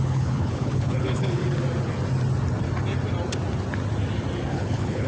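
Steady low hum of an idling vehicle engine, with a single sharp click about three seconds in.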